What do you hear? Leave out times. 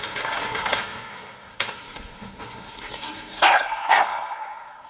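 Terrier yapping and whining while working a rat hidden in a trolley jack.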